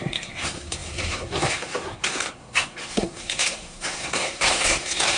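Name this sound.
packaging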